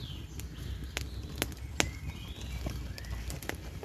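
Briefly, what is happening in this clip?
Wood campfire crackling, with a handful of sharp snaps.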